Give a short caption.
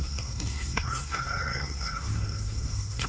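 Chickens clucking and calling in short bursts, over a steady high insect drone.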